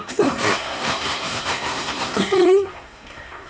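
Labrador–pit bull mix puppy licking a person's face: quick, wet, rapidly repeated licks. A short voiced sound from the person comes about two and a half seconds in.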